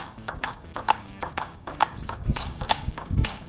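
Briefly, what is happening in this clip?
Table tennis rally.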